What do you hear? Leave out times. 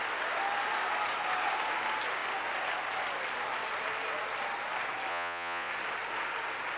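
A church congregation clapping in faint, steady applause in answer to a call for a hand of praise.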